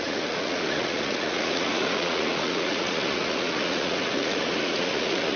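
Ocean surf washing up onto the beach in a steady rush of noise, starting after a split-second of silence.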